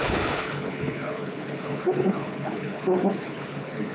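A person's short, noisy breath near the start, followed by a couple of faint murmurs about two and three seconds in.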